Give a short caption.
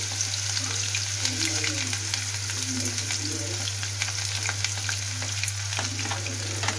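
Chopped onions sizzling as they fry in hot oil in a nonstick kadai, with a wooden spatula stirring them and scraping against the pan in small clicks. A steady low hum runs underneath.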